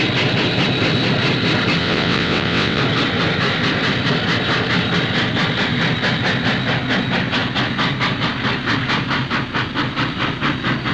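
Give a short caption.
Steam train passing at speed: steam locomotive exhaust beating in a steady rhythm with hissing steam and the running noise of the train.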